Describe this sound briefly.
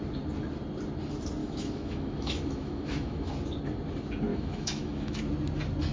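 Salad greens being tossed and stirred in a white ceramic bowl with serving utensils: soft rustling of leaves and scattered light clicks of the utensils against the bowl, over a steady low hum.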